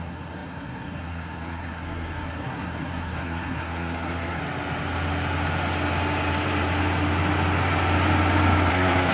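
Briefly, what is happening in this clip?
Heavy cargo truck climbing a hill, its engine running under load with a steady low drone that grows steadily louder as it approaches.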